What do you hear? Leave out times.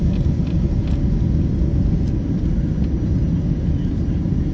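Steady low rumble inside the cabin of a Boeing 767-300ER on final approach, from its engines and the airflow over the extended flaps.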